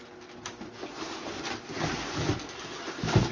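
Cardboard shipping box being handled and pulled away from a boxed case: faint scraping and rustling of cardboard, with a light knock about three and a half seconds in.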